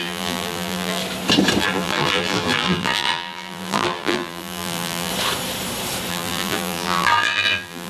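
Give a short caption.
Irregular metal clanks and knocks of hand tools against a Toyota Camry's steel lower control arm and its mounts as the arm is worked free.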